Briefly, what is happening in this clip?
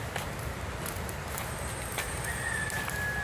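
Steady rushing of a distant, flood-swollen river.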